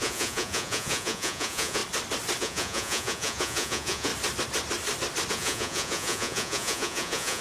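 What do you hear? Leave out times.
Steam locomotive running, heard close to its cylinders: a rapid, even chuff of exhaust beats mixed with steam hissing.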